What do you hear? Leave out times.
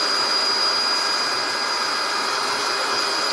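Electric balloon pump running steadily with a whine as it blows up a latex balloon.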